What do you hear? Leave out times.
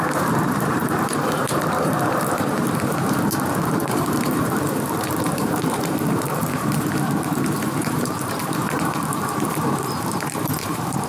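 Hardwood charcoal fire crackling, a steady hiss broken by scattered sharp pops.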